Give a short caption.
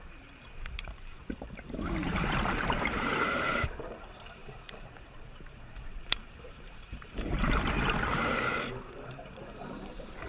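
Scuba regulator exhaling underwater.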